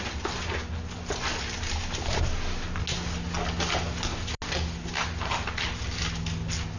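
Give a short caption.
Pages of a Bible being leafed through at a wooden pulpit: soft, irregular rustles and flicks, with a few light knocks, over a faint steady hum.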